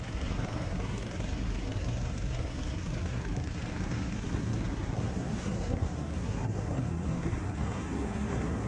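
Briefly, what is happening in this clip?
Honda four-stroke rental kart engine running hard under racing load, heard from the driver's seat, with wind and road noise rushing over the microphone; the sound stays loud and steady throughout.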